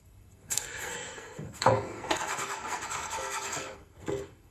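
600-grit wet-and-dry sandpaper rubbed back and forth over a plastic model ship hull: wet sanding, starting about a second in and stopping near the end. A sharp knock about two seconds in.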